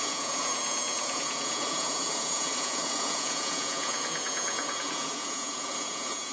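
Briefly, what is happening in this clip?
Ryobi benchtop band saw running steadily while a rack of ribs is fed through its blade: a continuous whine with high ringing tones from the blade cutting through meat and bone.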